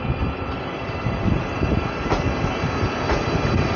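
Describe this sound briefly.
CRRC 'Bison' multi-system electric locomotive rolling slowly past at close range: a steady low rumble from its wheels on the track.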